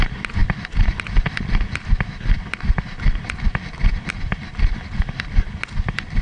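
A runner's footfalls on grassy, stony ground, about three steps a second, thumping through a chest-mounted GoPro as he runs hard.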